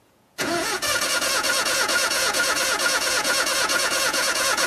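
Pickup truck engine, fed on wood gas from a home-built gasifier, being cranked over by its starter with a steady, even pulse of about six beats a second. It starts about half a second in, after a brief silence.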